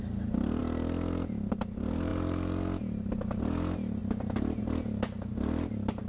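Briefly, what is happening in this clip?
Linhai 400S Dragonfly ATV's single-cylinder engine running through a cheap replica Akrapovic aftermarket exhaust.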